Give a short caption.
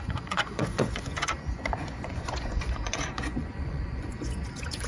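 Water being poured into an electric pot (electric kettle) to refill it, with sharp clicks and knocks from the lid and container being handled. A steady low rumble runs underneath.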